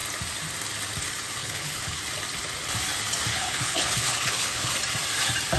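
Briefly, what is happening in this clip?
Diced chicken sizzling in hot oil in a nonstick wok on a gas burner, stirred with chopsticks that clatter lightly against the pan.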